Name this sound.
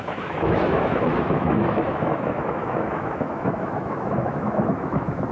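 rumble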